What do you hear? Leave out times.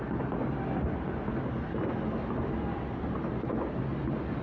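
Fireworks going off across a city.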